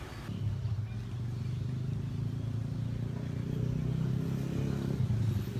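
An engine running steadily with a low, even hum, coming in about half a second in.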